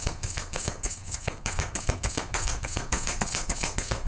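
Deck of tarot cards being shuffled overhand by hand: a quick, steady run of light card slaps and flicks, about six or seven a second.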